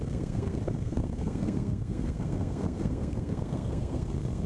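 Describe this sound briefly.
Wind rushing over the camera microphone of a Rusi SSV200 motorcycle riding at road speed, a loud, steady rumble, with the bike's engine running underneath.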